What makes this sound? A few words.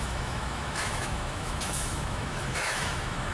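breathing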